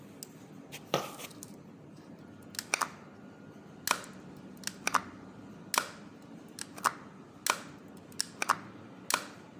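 Repeated sharp clicks, some single and some in quick pairs or triplets, as a switch is worked by hand to energise and release the electromagnetic brake coil on a three-phase induction motor, the brake's armature plate snapping against the coil.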